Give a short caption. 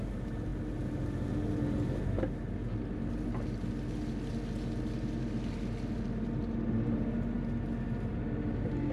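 Bobcat E35 compact excavator's diesel engine running under load, with a hydraulic whine that swells and eases as the arm and bucket work. Occasional sharp knocks come from the bucket working stony dirt.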